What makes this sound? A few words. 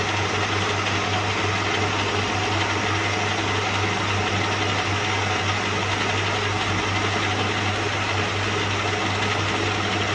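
lathe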